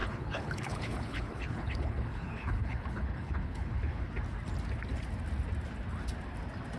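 Mallard ducks quacking in short scattered calls over a steady low rumble.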